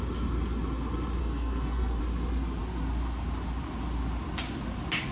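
Primus commercial front-loading washing machine running its wash cycle, the drum turning with a steady low rumble. Two short sharp clicks sound near the end.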